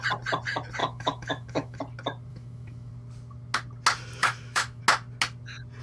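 A man laughing in quick bursts that fade over the first two seconds. Near the end come six sharp hand claps, about three a second.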